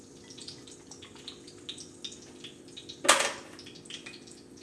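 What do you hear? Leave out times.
Kitchen handling noises: small clicks and taps of utensils over a steady low hum.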